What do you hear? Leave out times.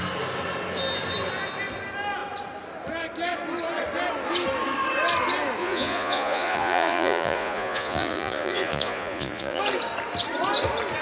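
Basketball being dribbled on a hardwood court.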